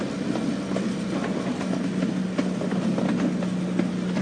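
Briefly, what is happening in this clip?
Riding on a 1/3-scale miniature train: the locomotive runs with a steady low hum while the cars' wheels click and rattle irregularly over the track.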